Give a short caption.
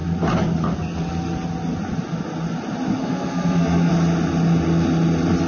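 Hydraulic pump of a radio-controlled CAT 336 model excavator running with a steady whine that grows louder and eases as the boom, arm and bucket work and the upper body swings. There are a few short knocks.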